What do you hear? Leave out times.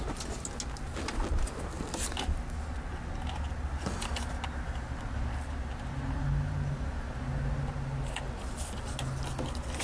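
Hands handling the wiring and plastic fan housings of a Ford Escape Hybrid's traction-battery compartment: scattered clicks, knocks and rattles over a steady low rumble.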